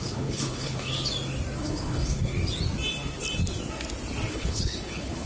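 Small birds chirping repeatedly in the background over a low steady hum, with two soft knocks near the middle.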